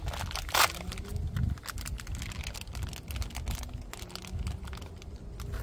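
Small plastic parts bag crinkling and crackling as it is handled and torn open by hand, with one louder crackle just under a second in.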